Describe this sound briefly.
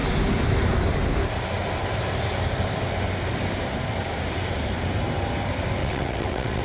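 Jet airliner engines running loud as the aircraft passes.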